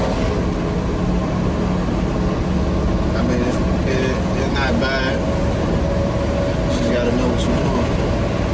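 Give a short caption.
Steady low engine and road rumble inside a delivery truck's cab while driving.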